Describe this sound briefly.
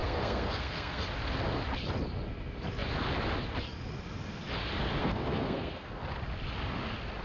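Motorcycle engines running and revving under heavy wind rush on the microphone.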